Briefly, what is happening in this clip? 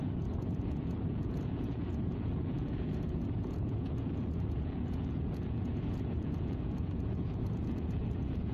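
Steady low rumble of a car's engine and tyres on a rough asphalt road, heard from inside the moving car's cabin.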